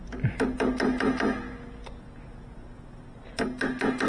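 Metal tools clinking and knocking against a high-pressure washer's pump head while its pressure regulator is worked loose. There are two short runs of quick taps: about six starting half a second in, and about four near the end.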